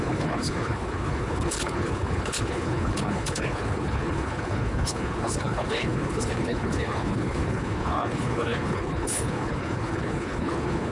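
Car cabin noise while driving: a steady low rumble of engine and tyres on the road, with a few sharp clicks scattered through it, the loudest about two and a half seconds in.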